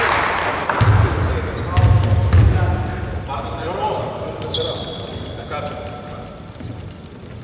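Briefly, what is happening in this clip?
Basketball game on a hardwood court in a large, mostly empty arena: the ball bounces, sneakers squeal in short bursts, and players call out.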